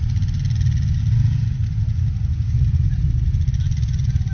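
Quad ATV engine running steadily at low speed as it rolls across grass, with a constant low rumble.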